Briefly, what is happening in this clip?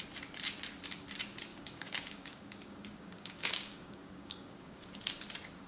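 Light clicks and taps of small parts as the HTC One M9's bare frame and a precision screwdriver are handled, over a faint steady hum.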